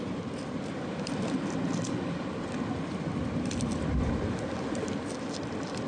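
Steel forceps plucking gooseneck barnacles off a rock: scattered light clicks and scrapes of metal on shell, with one dull thump a little over halfway, over a steady low rushing background.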